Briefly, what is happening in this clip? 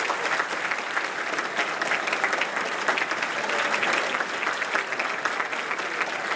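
Large crowd applauding steadily, with voices mixed into the clapping.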